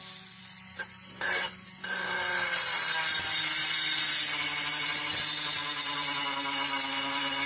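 Homemade drill powered by a 1000 kV brushless motor, boring into a wooden plank. It starts about two seconds in and runs with a high whine whose pitch slowly falls, then cuts off suddenly near the end.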